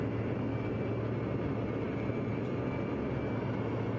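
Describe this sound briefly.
Steady airliner cabin noise in flight: an even, constant rush with a low hum underneath.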